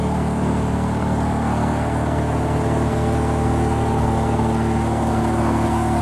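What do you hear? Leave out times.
22-inch Sutorbilt rotary lobe blower, belt-driven by an electric motor on a variable frequency drive, running steadily at about 750 RPM on its test run after a rebuild.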